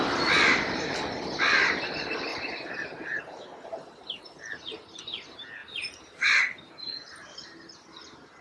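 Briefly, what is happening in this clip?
House sparrows chirping: many short, sharp chirps at irregular intervals.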